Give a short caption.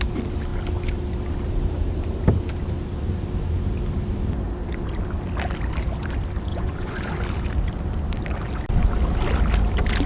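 Kayak paddle strokes dipping and splashing in calm water.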